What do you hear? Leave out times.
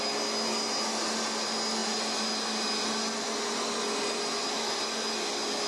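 Hoover Max Extract All-Terrain carpet cleaner running steadily on carpet: its loud suction motor drones with a steady high whistle over it as the machine is worked over the carpet.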